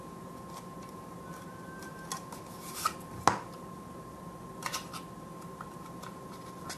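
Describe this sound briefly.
Plastic clicks and taps from a clear plastic 2.5-inch SSD enclosure being handled and opened and a SanDisk Ultra Plus SSD lifted out of it. Scattered single clicks.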